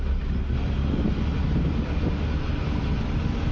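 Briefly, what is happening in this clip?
Moving city bus heard from inside: steady engine and road rumble, with wind rushing in through the open window.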